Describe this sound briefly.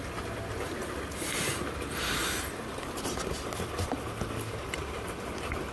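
Steady rain falling, heard from indoors through a window, an even hiss with scattered small drop ticks.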